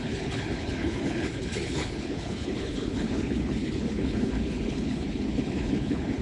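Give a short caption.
Freight train's tank cars and boxcars rolling past at speed, steel wheels clattering over the rail joints in a steady rumble.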